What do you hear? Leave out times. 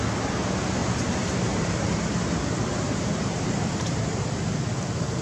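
A motor vehicle's engine passing by.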